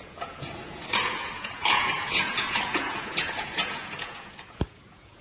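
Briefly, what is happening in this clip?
Giant panda chewing a raw carrot.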